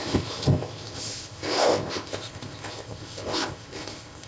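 Zipper of a hard-shell carrying case being pulled open around its edge in several short, faint drags, with a light knock from handling the case under a second in.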